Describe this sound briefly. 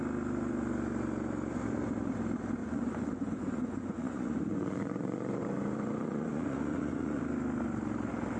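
Triumph Scrambler 1200 XE's parallel-twin engine heard from the rider's seat while riding, its pitch climbing under throttle and dropping back again and again.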